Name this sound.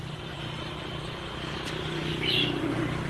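vehicle engine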